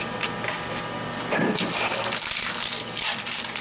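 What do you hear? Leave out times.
Baseball card pack wrapper being torn open and crinkled, with light clicks of cards being handled.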